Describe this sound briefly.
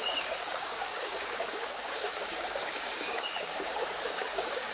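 A jungle river babbling and trickling steadily, with short high chirps now and then.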